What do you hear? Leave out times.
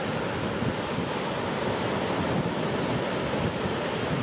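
Ocean surf: waves breaking and washing in as a continuous rush that swells and eases slightly.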